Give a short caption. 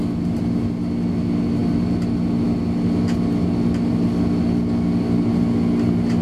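Twin turbofan engines of a Boeing 767-300ER heard from inside the cabin during the climb just after lift-off, a loud steady drone with a faint high whine above it and occasional faint clicks.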